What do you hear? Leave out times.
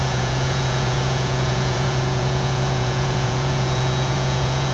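Standing locomotives running at idle: a steady low drone with a fainter steady higher tone above it, unchanging throughout.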